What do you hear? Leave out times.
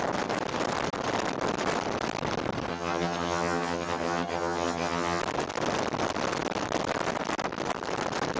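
Steady, loud wind rush over the camera microphone on a motorcycle moving at freeway speed, mixed with engine and road noise.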